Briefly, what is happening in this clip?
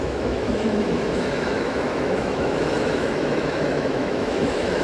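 PKP Intercity passenger coaches rolling past along the platform: a steady rumble and rattle of wheels on rail.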